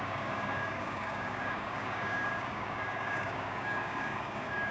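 Large mobile crane's diesel engine running steadily, with its warning alarm beeping at regular intervals.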